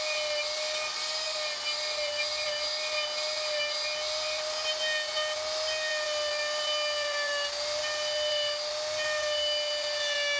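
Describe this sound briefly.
Electric router with a straight bit running at high speed and cutting into wood: a steady high-pitched whine with a hiss of cutting over it, its pitch wavering slightly as the bit is guided through the carving.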